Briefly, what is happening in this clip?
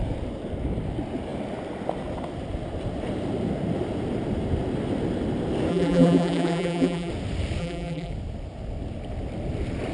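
Small ocean waves breaking and washing up a sandy beach.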